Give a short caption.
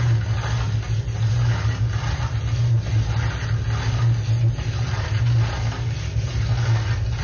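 Electroacoustic sound band played over loudspeakers, built from layered, processed recordings of everyday found objects.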